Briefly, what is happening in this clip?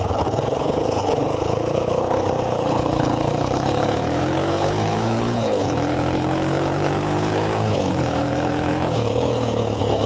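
Motorcycle engine running loud while being ridden.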